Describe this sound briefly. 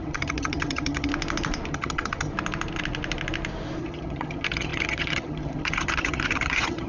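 Bubble 75 mechanical keyboard with stock Gateron Ink Yellow linear switches, EVA foam inside and PBT keycaps, being typed on in fast runs of keystrokes with short pauses between them.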